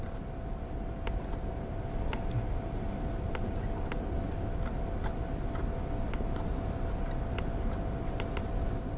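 Steady low room hum with a faint constant tone, broken by scattered single clicks from a laptop being used.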